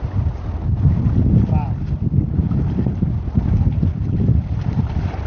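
Wind buffeting the microphone: a loud, uneven low rumble that swells about half a second in and eases near the end.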